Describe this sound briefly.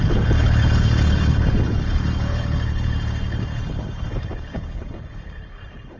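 Old fire truck's engine running as it pulls away.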